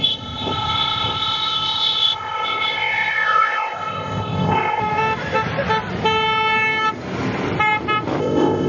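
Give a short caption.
Harley-Davidson V-twin motorcycles riding past one after another.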